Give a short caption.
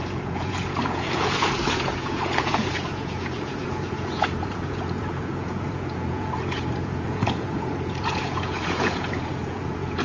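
A hooked wels catfish thrashing at the surface beside an inflatable boat while it is grabbed by hand, making irregular bursts of splashing and sloshing water. A steady low rumble runs underneath.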